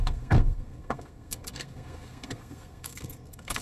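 A person climbing out of a parked car with handheld gear: a loud thump about half a second in, then scattered light clicks.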